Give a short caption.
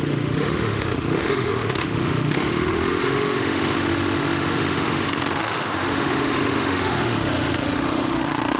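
Single-cylinder sport quad engines running hard off-road, the throttle revving up and easing off.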